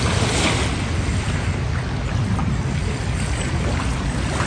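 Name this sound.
water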